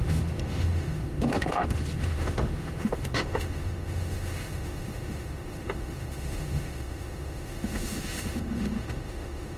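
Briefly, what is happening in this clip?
Handling noises of a carbon-fibre-pattern vinyl sheet and masking tape being pressed down, peeled and lifted off a cutting mat.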